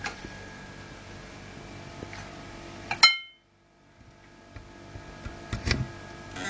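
Damaged 3.5-inch hard disk drive powered on and trying to spool up. It gives a steady faint hum with occasional sharp ticks, and a loud ringing ping about three seconds in. The sound then cuts out abruptly and returns as a rising noise with more ticks.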